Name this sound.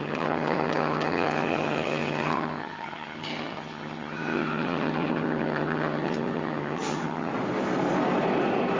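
roller coaster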